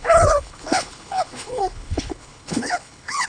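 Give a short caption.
Australian kelpie puppies whining and yipping over and over, short high calls that rise and fall, several puppies overlapping.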